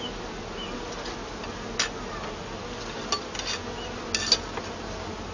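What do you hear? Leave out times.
Honeybee colony humming steadily from an open hive.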